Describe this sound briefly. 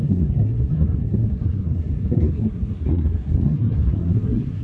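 Wind buffeting the microphone.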